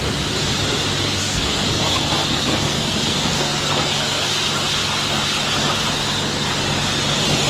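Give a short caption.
Pressure washer running: a steady motor hum under the hiss of the high-pressure water jet spraying onto a motorcycle.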